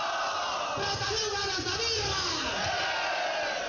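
Large crowd of trail runners shouting and cheering together, many voices held at once.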